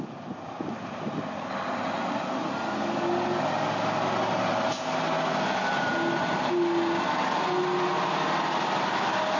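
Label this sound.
semi truck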